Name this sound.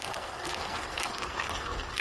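footsteps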